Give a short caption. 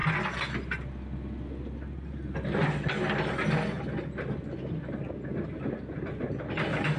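Steel grating bars of a bridge deck rattling and clanking in four bursts as the deck is crossed, over an engine running steadily.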